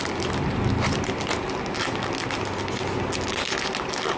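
Foil wrapper of a trading-card pack crinkling and tearing as it is opened by hand, in irregular crackles, with sharper ones about two seconds and three and a half seconds in.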